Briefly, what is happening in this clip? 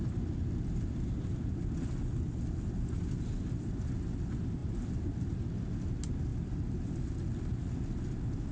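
Steady low rumble inside an airliner cabin as the jet rolls along the runway: engine noise and the wheels on the pavement, heard through the fuselage.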